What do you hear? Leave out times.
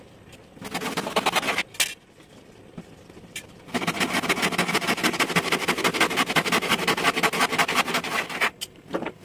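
Hand saw cutting wood, in several bursts of quick, short, evenly repeated strokes with pauses between.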